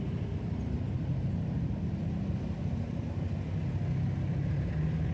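Motorcycle engine running steadily while riding, with a constant low drone and road noise.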